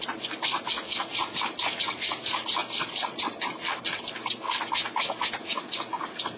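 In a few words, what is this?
stir stick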